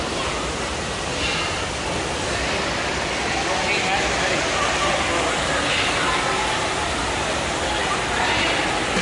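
Indistinct chatter of many visitors in a busy exhibit hall over a steady rushing background noise.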